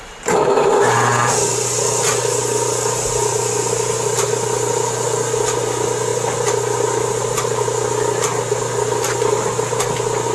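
Electric motorised platen die-cutting press switched on: the motor starts with a loud surge lasting about a second, then runs with a steady hum while the press cycles, with a light click every second or so.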